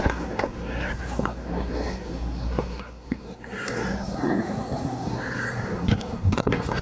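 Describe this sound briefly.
Sharp knocks of a tennis ball on a hard court and against a racket strung for a kick serve.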